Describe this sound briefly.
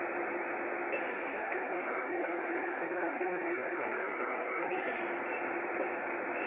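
Ground chili spice paste sizzling in oil in a black wok as it is stirred with a spatula: a steady hiss, with a few light clicks of the spatula against the pan.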